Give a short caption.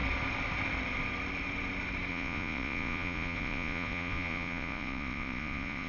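Cosmos weight-shift microlight trike's engine running steadily.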